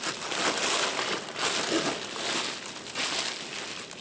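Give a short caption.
Plastic bubble wrap crinkling as it is pulled open and handled, in uneven spells.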